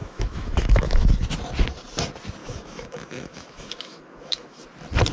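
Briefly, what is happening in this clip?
Camera handling noise: irregular rubbing, scraping and dull knocks against the microphone as the camera is moved and adjusted, with climbing rope and belay gear rustling.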